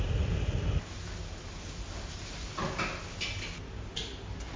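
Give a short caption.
Water at a rolling boil in a large kazan, a steady steamy hiss.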